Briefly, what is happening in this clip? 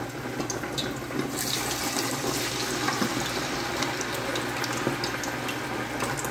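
Battered chicken pieces frying in a pot of hot grease: a steady sizzling and bubbling.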